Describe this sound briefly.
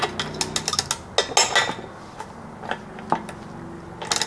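Ratchet wrench turning the threaded rod of a bushing press on a Mercedes W201 front lower control arm.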